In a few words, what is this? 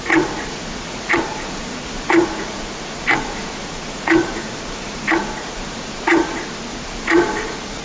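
wall clock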